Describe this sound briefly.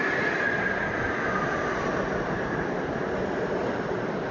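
R68 subway train pulling into an underground station and braking to a stop.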